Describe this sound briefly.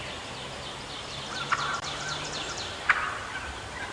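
Eastern wild turkeys calling, faint: gobbles several times.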